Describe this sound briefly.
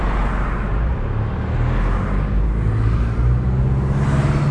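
Engine and road noise heard inside a moving car's cabin.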